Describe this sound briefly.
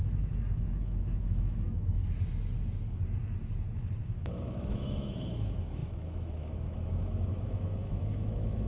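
Steady low rumble of a car driving through city streets, engine and road noise heard from inside the moving car.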